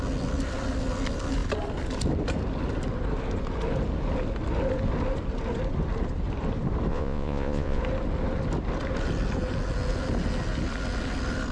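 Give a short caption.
Rockrider XC 900 mountain bike ridden fast down a forest trail: steady wind noise on the action camera's microphone over tyre rumble, with scattered clicks and rattles from the bike.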